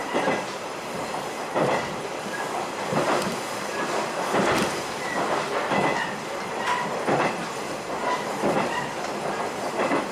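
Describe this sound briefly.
Diesel railcar running along jointed track, heard inside the cabin: a steady rolling rumble.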